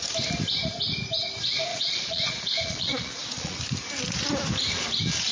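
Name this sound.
chirping animal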